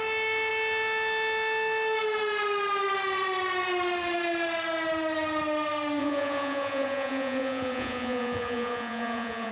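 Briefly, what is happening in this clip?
Volunteer fire station's alarm siren calling out the crew, holding one steady tone.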